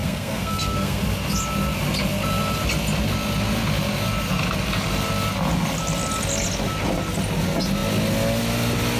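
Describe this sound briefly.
Gas backpack leaf blower running at high throttle.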